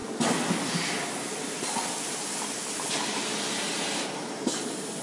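EPS foam cup making machine letting out a loud, steady hiss that starts about half a second in, drops away briefly near the end, then comes back, over the machine's lower running noise.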